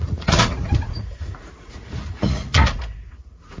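Wooden hut door being handled and swung open, with a sharp knock about half a second in and a couple more knocks a little before three seconds.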